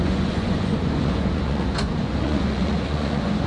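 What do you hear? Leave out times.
Steady low rumble and rushing noise of a sailboat underway at night in rough seas, heard from inside the helm station.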